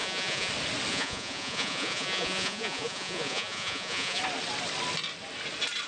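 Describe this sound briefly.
Chicken pieces deep-frying in a large iron kadai of oil, a steady sizzle, with occasional clinks and scrapes of the long metal spatula against the pan as they are stirred.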